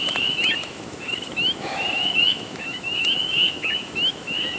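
A night chorus of small frogs peeping: many short, rising peeps, several a second, overlapping, with a few faint clicks among them.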